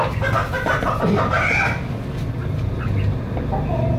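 Chickens clucking, a handful of short calls mostly in the first two seconds, over a low steady hum.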